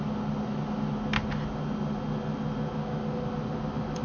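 Computer keyboard and mouse clicks over a steady low hum: a key click about a third of the way in, and two short, sharper mouse clicks near the end.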